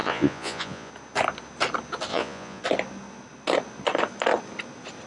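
Factory vinyl cover being cut and peeled off a truck console lid's foam cushion, making an irregular run of crisp snaps and crackles, a few each second.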